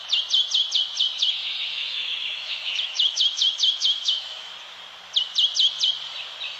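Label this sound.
animal call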